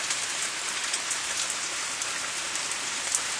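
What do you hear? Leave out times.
Steady rain falling: an even hiss with frequent sharp ticks of single drops striking close by.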